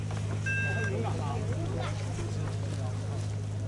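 Several people chattering in the background over a steady low hum, with a short high beep about a second in.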